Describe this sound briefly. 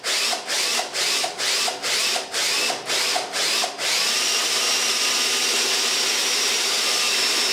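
Power drill boring through aluminium checker plate into steel angle iron.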